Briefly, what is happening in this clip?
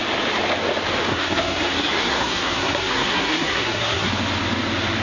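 Wind buffeting the microphone over the steady drone of a speedboat's engine, a Rinker 192 bowrider's Mercruiser 4.3-litre V6 sterndrive running at speed.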